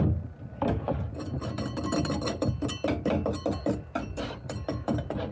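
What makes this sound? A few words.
knife scraping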